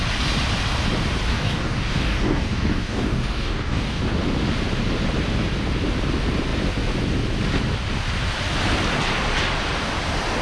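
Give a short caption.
Sea surf breaking against a limestone cliff, its hiss swelling and falling back with each wave, several times over. Heavy wind rumble on the microphone lies underneath throughout.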